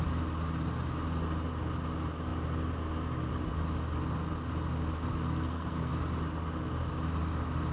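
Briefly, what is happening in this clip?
Cabin drone of the Aero Commander L-26B's twin piston engines in level flight, steady throughout.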